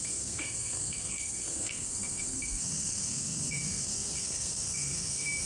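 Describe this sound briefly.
Summer forest ambience: a steady high-pitched insect drone, with short high chirps repeating irregularly over it and a low wind rumble underneath.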